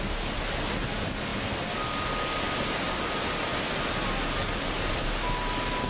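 Rushing water: a steady, dense, even hiss of falling water with no breaks.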